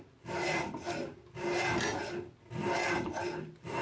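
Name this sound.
spokeshave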